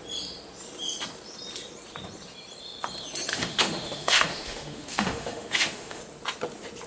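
Outdoor ambience with small birds chirping now and then, and a string of light taps and knocks in the middle.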